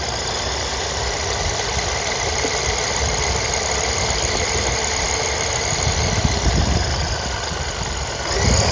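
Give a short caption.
HSP 94123 1/10-scale electric RC car running, heard from on board.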